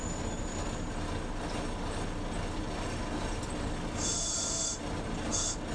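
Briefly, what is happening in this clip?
Ex-SNCF X5852 diesel railcar heard from inside its cab: a steady low rumble of engine and wheels on the rails.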